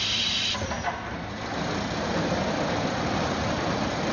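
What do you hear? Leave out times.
Robotic palletizing line running: a steady machine hum from the Fuji Ace EC201 palletizing robot and its roller conveyors.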